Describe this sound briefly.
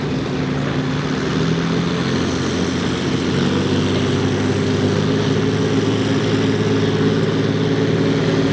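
John Deere 4320's turbocharged six-cylinder diesel working under full load while pulling a sled, a steady engine drone that grows gradually louder.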